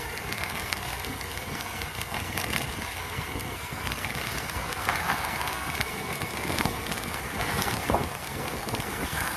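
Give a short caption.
Wind buffeting the microphone of an open two-wheeler riding along a road, with steady road and vehicle noise underneath and a few light knocks.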